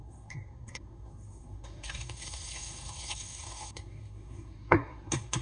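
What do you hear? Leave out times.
Coffee being made in a mug.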